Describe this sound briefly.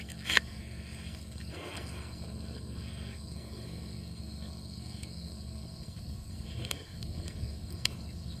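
Crickets chirring steadily in the grass over a low steady rumble.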